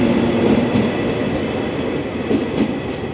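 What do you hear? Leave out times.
Yellow JR West electric multiple unit, Okayama depot set B15, running on the line and moving away.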